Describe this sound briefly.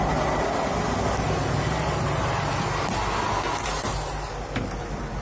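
A few light clicks and taps of a small plastic toy capsule being handled on a table, over a steady low background rumble.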